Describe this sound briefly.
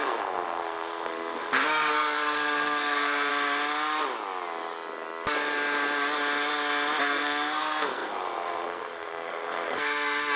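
Woodland Mills HM130MAX bandsaw mill running and its band blade sawing through a small log, a steady engine tone over the hiss of the cut, the pitch sagging at times under load; the sound breaks off and restarts several times.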